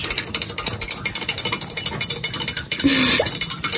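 Rapid, even mechanical clicking, many clicks a second.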